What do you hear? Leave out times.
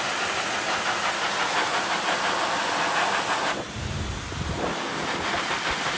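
Blow dryer blowing a steady rush of air over a wet parrot's feathers.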